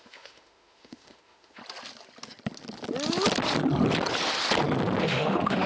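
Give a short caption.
Phone sealed in a ziploc bag plunged underwater in a pool.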